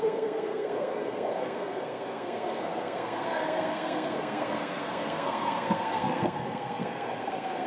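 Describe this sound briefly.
Eight-car BART subway train pulling into an underground station and braking to a stop. It makes a continuous rumble of wheels on rail with a high whine that falls in pitch as the train slows.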